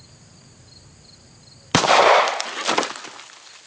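A 9mm pistol shot from a Ruger SR9 about two seconds in: one sharp crack followed by a long decaying echo. A second sharp bang comes just before the end.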